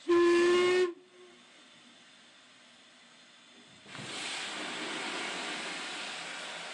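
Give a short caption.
A steam locomotive's whistle gives one short, very loud blast on a single note.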